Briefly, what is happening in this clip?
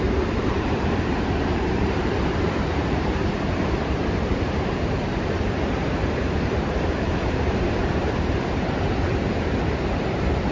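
A fast alpine mountain stream rushing over rocks.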